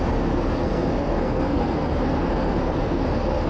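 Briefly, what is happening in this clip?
Boeing 787-8's Rolls-Royce Trent 1000 turbofans at takeoff power through the takeoff roll and climb-out.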